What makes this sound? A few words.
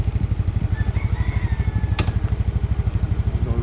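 scooter engine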